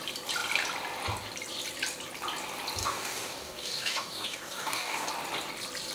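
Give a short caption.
Water spraying from a handheld shower head onto hair and splashing into a shampoo basin, its rush rising and falling as the spray moves.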